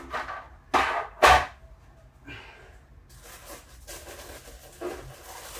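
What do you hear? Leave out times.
Packaging being handled as statue parts are taken out of the box: four or five short scraping rustles.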